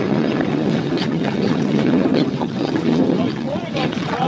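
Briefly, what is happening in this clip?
Wind buffeting the microphone over water washing along a moving kayak's hull.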